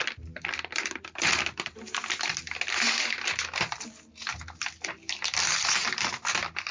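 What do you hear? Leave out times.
Metallised foil bag crinkling and tearing as it is ripped open by hand along its sealed edge: a dense run of sharp crackles and rustles that comes and goes.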